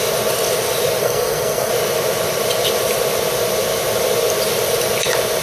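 Small electric cooling fans on a 3D printer whirring steadily, with one sharp click near the end.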